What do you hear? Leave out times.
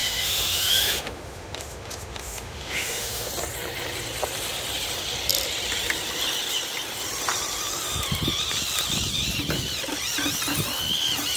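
Small electric motors and gearboxes of RC crawler trucks whining as they drive over grass, the whine wavering in pitch with the throttle.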